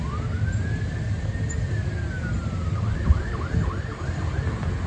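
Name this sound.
siren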